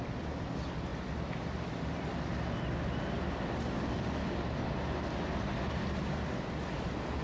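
Steady low rumble of wind on the microphone and open sea, with a faint steady hum from the Type 23 frigate HMS Montrose's machinery as she heads out.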